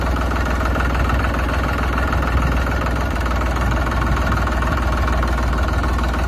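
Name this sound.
tractor engine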